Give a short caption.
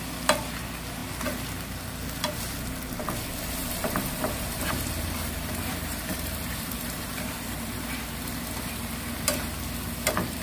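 Fish cake strips and sliced onion sizzling in a frying pan as they are stir-fried in a honey glaze with a wooden spoon and chopsticks.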